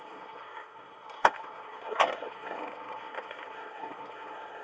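Two sharp knocks about three-quarters of a second apart, over the steady running of a stationary rally car's Toyota 4A-GE engine heard from inside the cabin.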